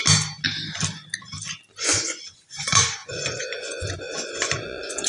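Scattered sharp clicks and clinks of steel tableware: plates, bowls and a steel flask handled at the table, with soft sounds of eating by hand between them. Two taps, one just after the start and one about two and a half seconds in, stand out as the loudest.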